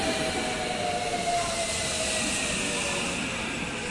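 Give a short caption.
JR West 223 series 2000 electric multiple unit pulling into the platform: a motor whine that falls slowly in pitch as the train slows, over steady wheel and rail noise.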